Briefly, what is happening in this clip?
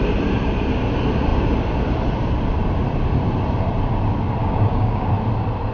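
Helsinki metro M300 train pulling out of an underground station.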